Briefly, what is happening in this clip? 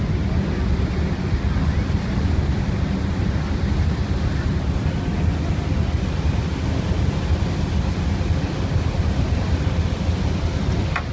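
Steady wind rumble on the microphone aboard a moving ferry, mixed with the boat's engine and rushing water.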